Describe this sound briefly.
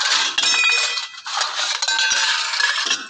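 Stainless steel dishes clattering and scraping against each other as they are handled and washed, with short metallic rings and clinks.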